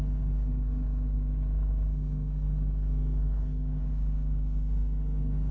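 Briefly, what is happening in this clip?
Low, steady mains hum that does not change, with no tumbling or sloshing: the washing machine's drum is at rest in a soak pause of the hand wash cycle.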